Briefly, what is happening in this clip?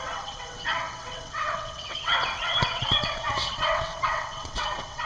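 A pack of beagles giving tongue as they run a rabbit: many short, overlapping calls from several hounds, almost without a break.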